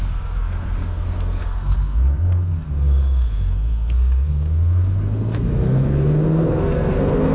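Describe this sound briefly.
Ford Mustang Shelby GT350's 5.2-litre flat-plane-crank Voodoo V8 running with a low steady rumble.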